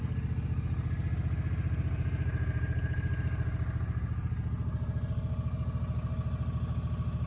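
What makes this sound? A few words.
motorcycle engine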